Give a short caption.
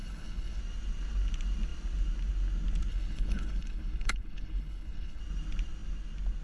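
Subaru XV driving slowly over a rough dirt track, heard through a camera mounted on the body beside the front wheel: a steady low rumble of tyres and body vibration, with a few sharp clicks scattered through.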